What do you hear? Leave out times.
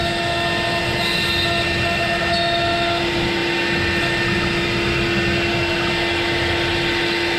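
Avid CNC router cutting a pocket into a wooden board with a 1/8-inch downcut spiral bit: a steady spindle whine over the noise of the cut.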